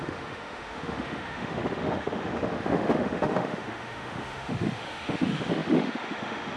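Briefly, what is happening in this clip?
Outdoor street noise: road traffic passing.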